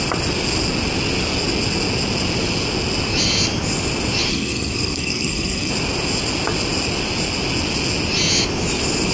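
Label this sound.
insects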